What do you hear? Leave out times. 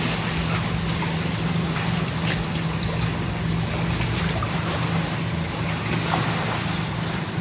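A steady low motor hum under an even haze of outdoor noise, with a few faint ticks.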